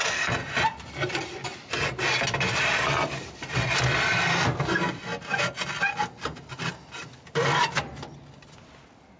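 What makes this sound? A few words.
firebrick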